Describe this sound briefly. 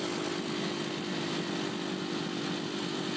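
Single-cylinder pit bike engine running hard at steady high revs while riding.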